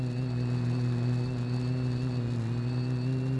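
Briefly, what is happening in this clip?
Reptile Aphid X450 quadcopter's electric motors and propellers humming steadily, picked up up close by the action camera riding on the drone.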